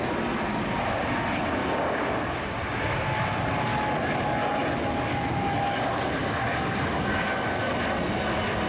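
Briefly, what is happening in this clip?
A Boeing 777-300ER's twin GE90 turbofans at climb power as the jet climbs away after takeoff: a steady jet roar with a whining tone that slowly falls in pitch.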